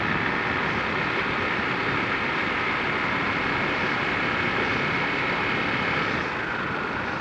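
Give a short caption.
Motorcycle engine and road noise while riding, with a steady high whine.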